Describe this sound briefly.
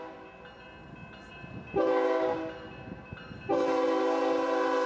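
BNSF diesel freight locomotive's multi-chime air horn sounding six blasts for a grade crossing, four long and two short.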